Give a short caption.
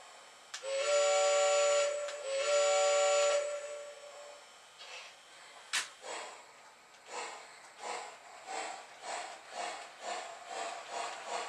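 Lionel LionChief Plus O gauge Mikado steam locomotive's onboard sound system: two long steam-whistle blasts, the signal for a train to move off.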